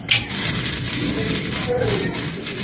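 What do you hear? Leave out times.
Legends brand red colour-string firework from Sivan Crackers burning along the string, fizzing and crackling steadily, with a few short dips where the burn falters.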